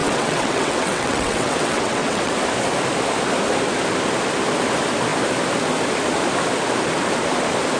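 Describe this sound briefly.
Small waterfall on a mountain stream, white water pouring over a rock ledge into a pool with a steady, even rushing.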